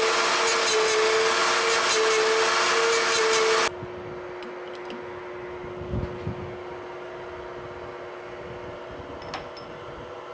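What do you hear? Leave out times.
Metabo grinder with a mounted stone, fixed to a metal lathe, grinding in the jaws of a slowly turning six-jaw chuck.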